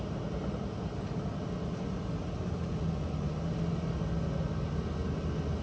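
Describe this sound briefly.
Cummins ISL straight-six diesel of a Nabi 40LFW hybrid transit bus running with a steady low rumble.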